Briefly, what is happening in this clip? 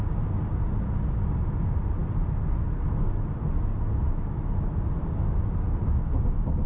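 Steady road and wind noise inside the cabin of a 2023 Volkswagen ID. Buzz Cargo electric van cruising at highway speed: a constant low rumble from the tyres and the airflow.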